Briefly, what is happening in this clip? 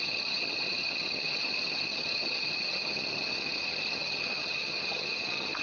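Night insects, crickets, trilling steadily at two high pitches, with a faint fast pulsing above them.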